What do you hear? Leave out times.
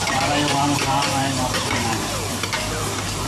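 A metal ladle stirring and scraping onions, tomatoes and green chilies frying in oil in a metal stockpot: a steady sizzle with frequent clinks and scrapes of the ladle against the pot.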